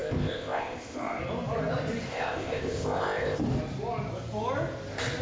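Two sharp wooden thuds of throwing axes striking wooden target boards, the second one louder, over people talking in a large hall.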